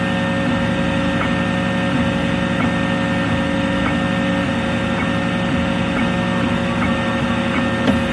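RepRap MendelMax 3D printer running a print: a steady hum of its stepper motors with several constant tones and faint ticks now and then as the print head moves over the bed.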